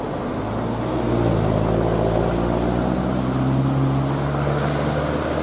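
Coach bus diesel engine pulling away up a bend, its pitch rising for about three seconds from a second in and then holding steady.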